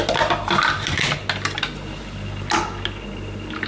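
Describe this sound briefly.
Liquid cream poured from small cartons into a plastic mixing bowl, with clicks and taps of the cartons being handled.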